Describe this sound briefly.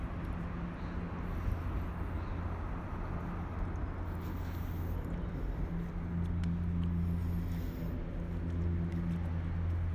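Road traffic crossing the steel-girder bridge overhead, heard from underneath as a steady low rumble and hum that swells and eases as vehicles pass.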